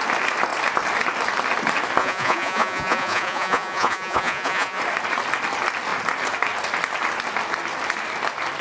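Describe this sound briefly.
Audience applauding at a steady level, many hands clapping at once.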